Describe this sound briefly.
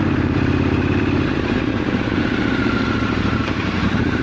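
Triumph Scrambler 1200 XC's parallel-twin engine running under way, its revs rising and falling several times with brief dips between pulls.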